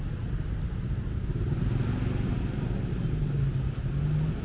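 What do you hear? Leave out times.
Bus engine rumbling steadily with road noise.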